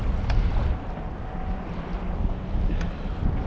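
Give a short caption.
Wind buffeting the microphone in gusts over choppy open lake water lapping around a small boat.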